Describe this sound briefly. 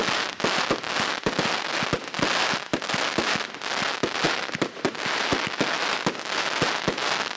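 Evolution Fireworks Noi-Z compound cake firing: a fast run of launch thumps and bursting stars with dense crackling.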